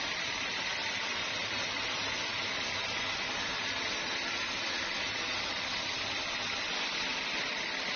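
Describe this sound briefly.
Band sawmill running steadily, its band blade sawing through a teak log: an even, unbroken mechanical noise with no pauses or changes.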